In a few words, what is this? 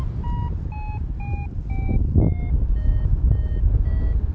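variometer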